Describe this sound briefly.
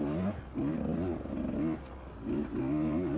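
Husqvarna TE150 two-stroke enduro bike engine revving up and down continuously under riding, the pitch rising and falling with every throttle change and the sound dropping briefly each time the throttle is shut.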